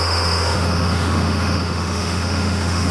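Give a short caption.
International Harvester 956 XL tractor's six-cylinder diesel engine running steadily under load while ploughing.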